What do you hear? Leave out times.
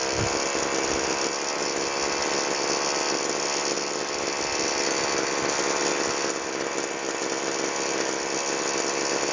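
Tasco TU26 single-cylinder two-stroke engine running steadily at an even speed. Its carburettor adjusting screw has just been backed out counter-clockwise, and that cured its hard starting.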